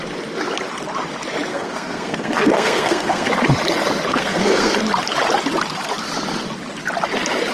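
Splashing and sloshing water in a shallow creek, with people wading through it. It grows louder about two and a half seconds in, with small splashes scattered through it.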